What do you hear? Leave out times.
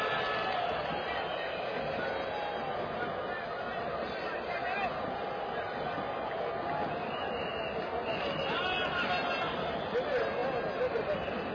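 Football stadium crowd: a loud, steady din of many voices, with single voices standing out now and then.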